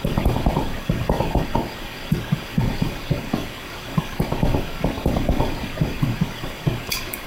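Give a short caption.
Stylus writing on a tablet screen: faint, irregular clusters of small taps and scratches as short pen marks are drawn.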